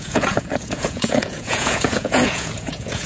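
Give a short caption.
A hand scrunching and mixing crumbly dry fish bait in a steel bowl, making irregular crunchy rustling with sharp clicks.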